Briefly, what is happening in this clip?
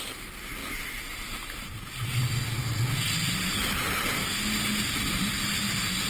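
Snowboard sliding and carving over packed snow, its base and edges scraping with a steady hiss, mixed with wind rushing over the camera microphone.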